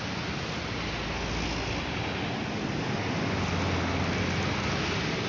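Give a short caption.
Coach bus driving past on the road.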